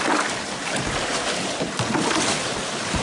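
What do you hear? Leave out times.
Choppy lake water slapping and splashing at the waterline, irregular sharp splashes over a steady wash of waves.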